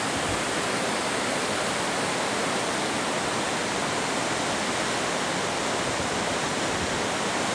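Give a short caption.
Waterfall pouring into a plunge pool: a steady, even rush of falling water that does not let up.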